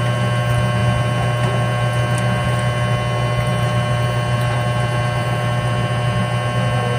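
A steady low electrical hum, with a few faint thin steady tones above it.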